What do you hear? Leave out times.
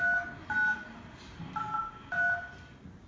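Phone keypad dialling tones as a number is dialled.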